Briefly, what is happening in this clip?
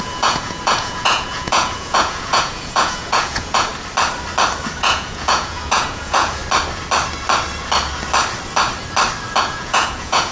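A golf ball bounced continuously on the steel face of a pitching wedge.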